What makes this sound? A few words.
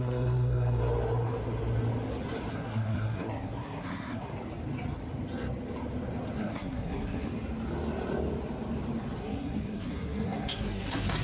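car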